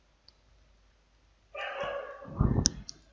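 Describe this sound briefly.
A few faint, scattered clicks mixed with short rustling noises.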